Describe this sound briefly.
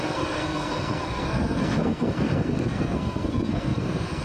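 Boeing 767 freighter's twin jet engines running at taxi idle: a steady whine made of several held tones.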